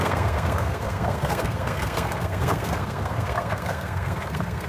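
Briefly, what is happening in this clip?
Golf cart driving steadily along a dirt and gravel road: a continuous low rumble of the moving cart and its tyres rolling over the gravel, with wind buffeting the microphone.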